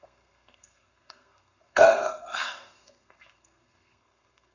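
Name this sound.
burp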